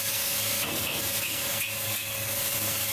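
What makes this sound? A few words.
wok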